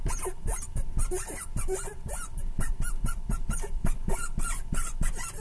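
Writing on a board, the tip squeaking and scratching in quick short strokes, several a second, as a word is written out in letters.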